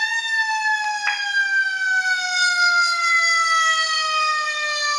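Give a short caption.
Emergency-vehicle siren wailing. Its pitch climbs quickly.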